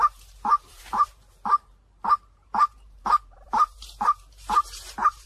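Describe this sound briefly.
White-breasted waterhen calling.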